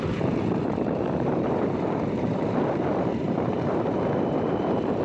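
Loud, steady rumbling noise of wind buffeting a phone microphone that is moving fast, mixed with the running of whatever the camera is riding on.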